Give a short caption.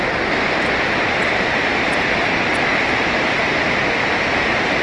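Water rushing down a hydroelectric dam's concrete spillway chute, a steady, unbroken rush of white water.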